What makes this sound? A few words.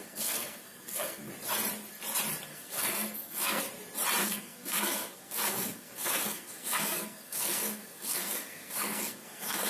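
milk squirting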